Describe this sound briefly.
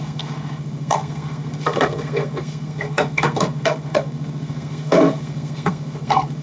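Plastic toiletry bottles and other bathroom items being picked up, moved and set down on a windowsill and counter during cleaning: scattered knocks and clacks, a couple of them louder, over a steady low hum.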